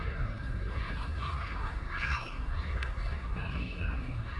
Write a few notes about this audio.
soundmap: cologne/ nrw, atmo trude herr platz, morgens, spielende kinder vom kindergarten zugweg, project: social ambiences/ listen to the people - in & outdoor nearfield recordings